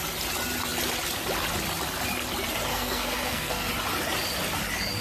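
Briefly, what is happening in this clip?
Water rushing and churning in a narrow concrete ride channel as the boat moves along it, a steady wash with a faint low hum underneath.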